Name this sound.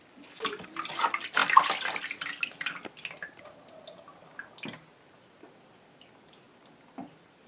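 water splashing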